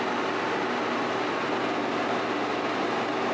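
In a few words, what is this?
room tone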